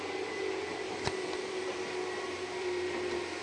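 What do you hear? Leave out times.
Tokyu 8500 series electric train heard from inside the car, its motor and control whine slowly falling in pitch over a low running rumble as the train slows to a stop.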